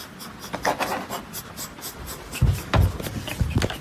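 Handling noise from the phone recording it: faint rubbing and scratching, then a few dull bumps in the second half as it is moved.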